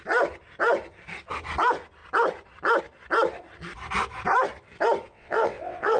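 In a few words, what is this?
dog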